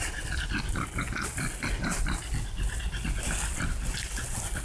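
A French bulldog breathing hard in quick, noisy breaths, several a second, while rolling on its back in the grass.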